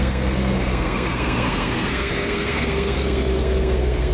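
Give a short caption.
Engine of a heavy vehicle passing close by.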